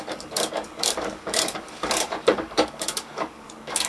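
A worm-drive Jubilee hose clip being tightened with a screwdriver on the rubber gas hose at the hob's inlet fitting. It gives a run of irregular ratcheting clicks, a few a second.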